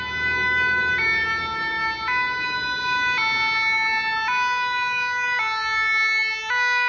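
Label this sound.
siren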